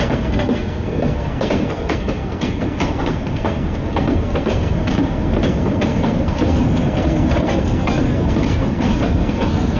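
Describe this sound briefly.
Freight train covered hopper cars rolling past close by: a steady low rumble with frequent steel wheel clicks and clacks on the rails.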